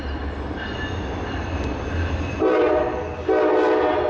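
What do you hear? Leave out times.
Nathan five-chime air horn on a CSX GE freight locomotive.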